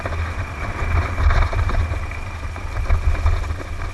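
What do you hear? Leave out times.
Mountain bike riding down a rough trail, filmed by a helmet-mounted camera: scattered clicks and rattles as it rolls off slowly.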